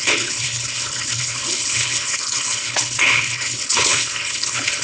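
Pan of tomato sauce boiling on a gas stove, a steady bubbling hiss, with two sharp clicks a little over three and four seconds in.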